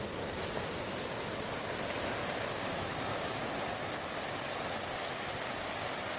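Surf breaking and washing up on a rocky sand beach, under a steady high-pitched insect drone that does not let up.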